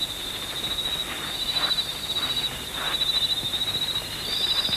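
Crickets trilling: a steady, high-pitched pulsing chorus, with a second, slightly higher trill joining in twice for about a second.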